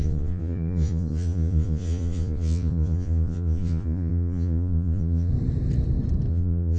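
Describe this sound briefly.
Steady low rumble with a faint hum, under scattered small clicks and scrapes of a caught bass being unhooked by hand.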